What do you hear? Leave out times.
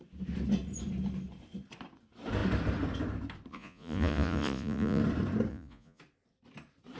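1999 Arctic Cat ZR500 EFI snowmobile's two-stroke twin firing on fuel poured down its throttle bodies, with its injectors not working. It fires in several short bursts that die out.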